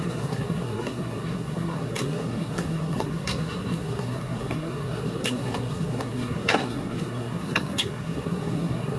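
Eating by hand: scattered short sharp clicks and smacks, roughly one every second or so, from chewing and fingers picking food off a plate, over a steady low hum.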